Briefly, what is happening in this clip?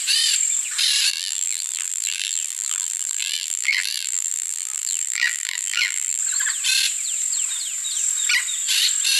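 Countryside dusk chorus: many birds chirping and calling in short, repeated bursts.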